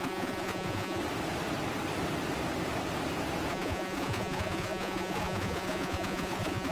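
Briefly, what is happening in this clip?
Heavy rain pouring steadily, an even, unbroken hiss of water on trees and pavement.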